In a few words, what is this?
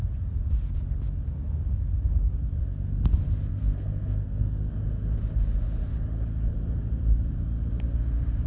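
aerosled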